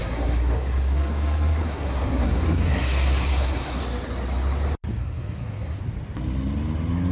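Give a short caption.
Supercar engines in a run of short clips. A Mercedes SLS AMG V8 idles and is blipped several times, its revs rising and falling.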